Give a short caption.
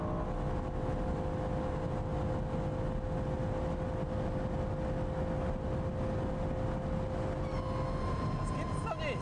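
Aston Martin Vantage F1 Edition's twin-turbo V8 heard from inside the cabin at close to top speed, around 290 km/h: a loud, steady engine drone over heavy wind and road noise.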